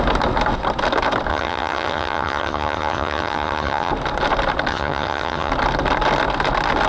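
Hail pelting the car's body and windshield, heard from inside the cabin as a dense, continuous clatter of small impacts, over the sound of the moving car.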